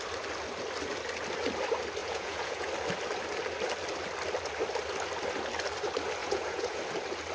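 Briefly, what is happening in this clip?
Small rocky creek babbling and trickling steadily, with a few faint clicks.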